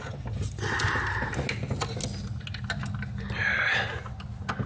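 Light clicks and taps of a pulley-remover tool's halves and shell being fitted by hand around a power steering pump's plastic pulley, with two brief scraping sounds about a second in and about four seconds in, over a steady low hum.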